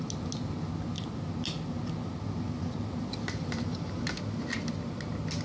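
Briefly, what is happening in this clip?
Plastic Lego bricks clicking and snapping as small pieces are handled and pressed together, irregular sharp clicks with a few louder snaps, over a steady low background hum.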